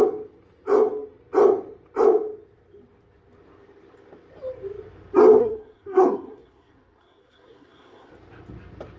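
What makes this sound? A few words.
dog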